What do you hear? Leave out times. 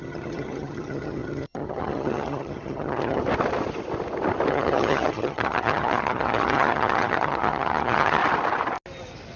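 Road and wind noise from riding in a moving vehicle, with voices in the background.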